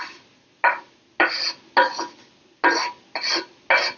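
A utensil stirring noodles in a pan: a run of about seven short scraping strokes, each starting sharply and fading, roughly two a second.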